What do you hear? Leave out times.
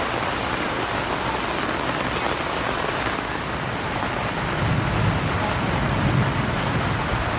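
Steady rain falling on the canvas roof of a bell tent, heard from inside the tent.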